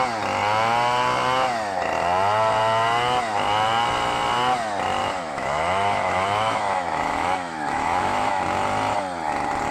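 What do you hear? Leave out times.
Stihl MS 381 two-stroke chainsaw cutting through a timber beam at high revs, its engine pitch rising and dipping over and over as the chain bites into the wood.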